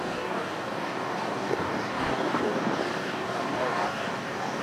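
Airfield background: the steady drone of distant aircraft engines, with faint voices of people nearby and some wind on the microphone.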